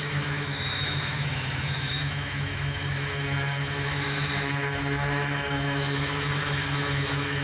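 Hobby King Alien 560 quadcopter's electric motors and propellers hovering in place, a steady buzzing drone whose pitch barely changes, with a thin high whine over it.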